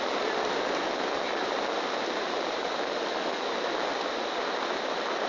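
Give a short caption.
Steady rushing of a swollen river in flood, muddy storm floodwater pouring past in an unbroken torrent.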